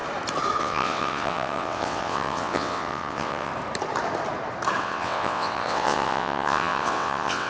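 Pickleball rally: a paddle hitting the hard plastic ball again and again, sharp irregular pops roughly one or two a second, over the steady hubbub of the court hall.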